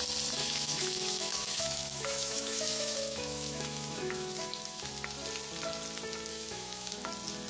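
Chopped garlic sizzling in hot oil in a wok. The sizzle starts suddenly as the garlic hits the oil and slowly eases, with a spatula stirring it and clicking against the pan.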